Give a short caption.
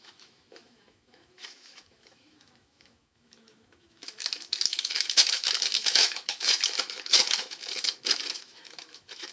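Plastic hockey card pack wrapper crinkling as it is handled.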